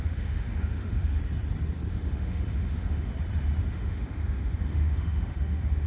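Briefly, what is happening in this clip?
Low, uneven rumble of wind buffeting the microphone, over the faint running of a Great Lakes Central train's diesel locomotives as they pull away down the line.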